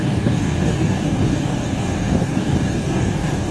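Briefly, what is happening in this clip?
Steady low drone of a boat's engine mixed with wind and water noise as the boat crosses choppy water, with a few brief louder thuds.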